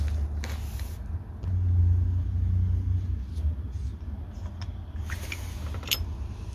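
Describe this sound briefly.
Handling noise from a small brass lighter being turned over in the fingers: skin rubbing on the metal and a few light metallic clicks, over a low rumble of hands on the phone's microphone.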